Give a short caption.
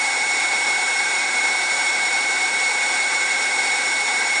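Electric heat gun running steadily: a loud rushing hiss of its fan and air with a steady high whine. It is blowing hot air onto a kinked PEX-B pipe to relax the kink.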